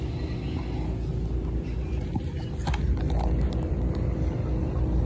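A phone handled close to its microphone: rubbing and two knocks, the sharper one about three seconds in, over a steady low hum.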